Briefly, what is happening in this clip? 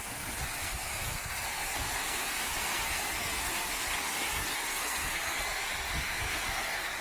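Hundreds of hybrid magur catfish thrashing and splashing at a pond's surface in a feeding frenzy.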